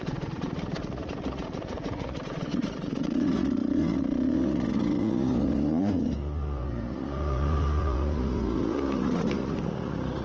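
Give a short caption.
Dirt bike engine revving up and down under load on a steep climb, the throttle opening and closing again and again.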